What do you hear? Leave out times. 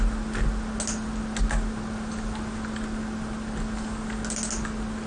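Computer keyboard keys tapped a few at a time: a dozen or so irregular clicks in small clusters, over a steady low hum.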